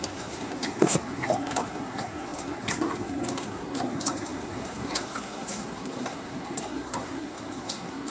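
Water dripping irregularly inside the hot, steaming wash chamber of a Champion UH200B commercial dishwasher, a scatter of small ticks and drops over a steady low hum.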